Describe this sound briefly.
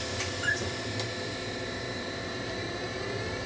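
Steady electrical hum and fan noise in the cab of an electric train standing still.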